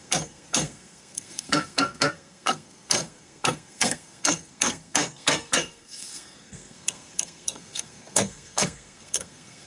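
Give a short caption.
Hammer driving nails through woven bamboo strips into a bamboo-pole frame.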